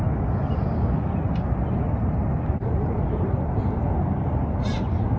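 Steady low outdoor rumble, with a brief high-pitched sound about four and a half seconds in.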